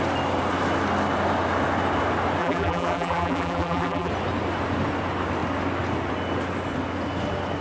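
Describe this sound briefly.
Outdoor street traffic noise.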